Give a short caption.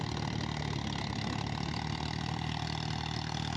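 Tractor's diesel engine running steadily under load as it works through deep paddy-field mud.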